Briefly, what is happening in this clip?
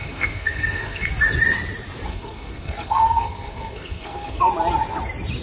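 Wild birds calling.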